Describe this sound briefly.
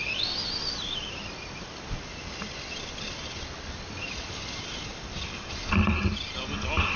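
The small electric motor of a radio-controlled rock crawler whining as it climbs over rocks, its pitch rising and falling with the throttle.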